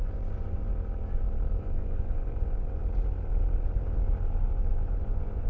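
Yamaha NMAX scooter's single-cylinder engine running at a steady cruising speed, heard over a heavy low wind rumble on the microphone while riding.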